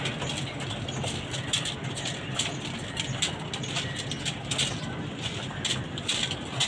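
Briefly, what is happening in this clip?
Domestic pigeons cooing continuously in their cages, with many small clicks and scuffs throughout.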